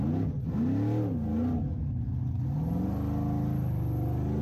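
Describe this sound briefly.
Formula Offroad buggy's engine heard from the onboard camera, revving up and down over and over as the driver works the throttle through the mud.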